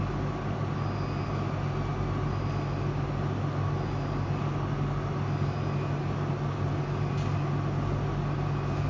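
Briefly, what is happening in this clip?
Steady low mechanical hum that runs on without a break.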